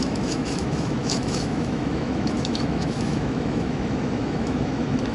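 Knife slicing a block of paneer on a steel plate, the blade ticking and scraping against the metal several times, over a steady low hum.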